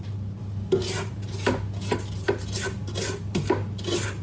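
Wooden spoon stirring a thick butter, sugar and egg mixture in a stainless steel mixer bowl: repeated scraping strokes with light knocks against the bowl, roughly two to three a second, starting about a second in.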